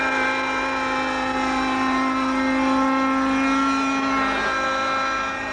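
Small engine of a radio-controlled model Écureuil helicopter running at a high, steady pitch in flight, with slight wavers in pitch and a short dip in level near the end.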